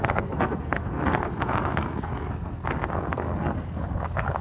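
Wind gusting across the microphone, over a steady low rumble from a distant Boeing 747 freighter's jet engines as it climbs away after takeoff.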